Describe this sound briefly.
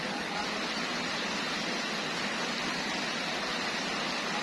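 Heavy rain falling steadily onto a waterlogged paved road, a dense, even hiss that doesn't let up.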